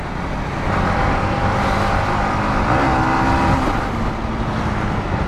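Motorcycle engine running at riding speed in city traffic, under wind and road noise, its hum rising briefly in pitch a little after two and a half seconds in.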